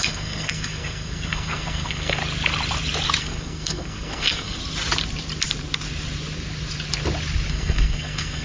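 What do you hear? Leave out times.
Steady low hum of the fishing boat's motor, with scattered sharp clicks.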